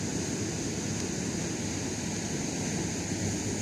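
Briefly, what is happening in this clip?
Steady wind noise on the microphone mixed with small waves lapping at the shallow lake edge, with a constant high hiss over it; no separate events stand out.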